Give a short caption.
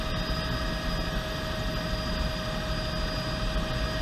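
Bell 206B3 JetRanger helicopter in flight, heard from inside the cabin: a steady, high turbine whine over low rotor rumble and rushing air noise.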